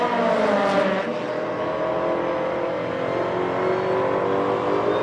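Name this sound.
car engine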